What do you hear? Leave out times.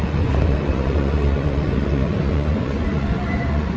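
Steady low rumble of an R160 subway car running into a station, heard from inside the car.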